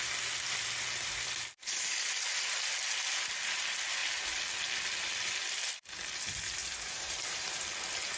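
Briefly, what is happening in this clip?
Spoonfuls of a pasta-and-vegetable mixture frying in hot oil in a nonstick pan.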